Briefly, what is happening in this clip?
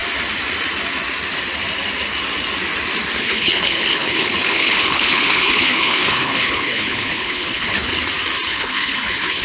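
Battery-powered toy trains running on plastic track.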